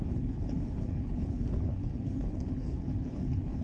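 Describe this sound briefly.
Steady wind rush on a bike-mounted action camera's microphone, with road-bike tyre and road noise from riding in a bunch of cyclists.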